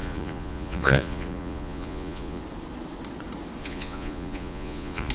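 Sparse clicks of a computer mouse and keyboard being operated, with one louder tap about a second in, over a steady low hum.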